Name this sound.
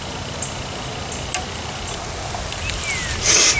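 compound bow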